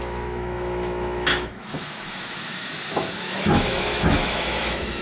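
Nespresso Vertuo Plus coffee machine running at the start of an espresso brew: a steady hum until a click about one and a half seconds in, then a hiss. Two short knocks come a little after three and a half seconds in.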